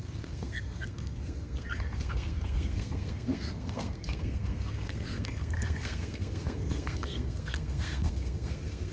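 Small close-up sounds of Pomeranian dogs sniffing and nosing a young Pomeranian puppy, with scattered faint short squeaks, over a steady low rumble on the microphone.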